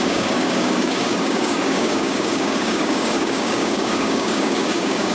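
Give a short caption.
Banknote printing and sheet-handling machinery running.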